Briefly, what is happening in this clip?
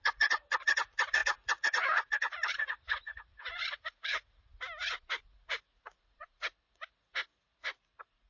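Chukar partridges calling: a fast, dense run of clucking chuck notes.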